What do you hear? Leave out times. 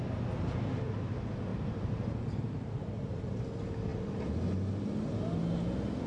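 JR Kyushu 817 series electric train rolling slowly closer, a steady low rumble.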